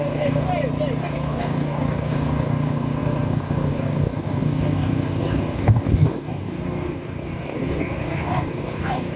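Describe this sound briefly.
Fishing boat's engine running steadily under crew shouting and calling to one another while fish are brailed aboard.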